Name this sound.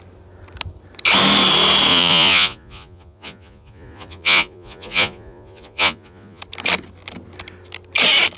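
drill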